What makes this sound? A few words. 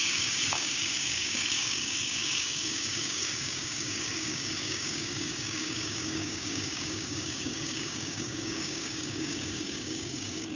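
frying food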